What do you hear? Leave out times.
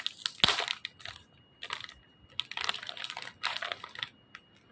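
Clear plastic bag crinkling and crackling as fingers pick at it to open it, in irregular clusters of sharp crackles with quieter gaps between.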